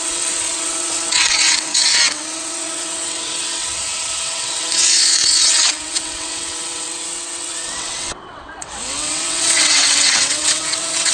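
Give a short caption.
Small electric string trimmer's head motor whining steadily at high speed. The pitch sags briefly each time the spinning head bites into grass or leaves, with repeated loud bursts of cutting and thrashing noise.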